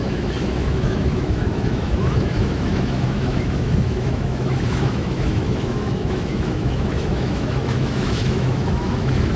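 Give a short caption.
Boat engine idling with a steady low hum, mixed with water lapping and wind on the microphone.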